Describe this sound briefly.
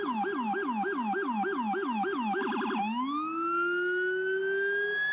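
Police car siren.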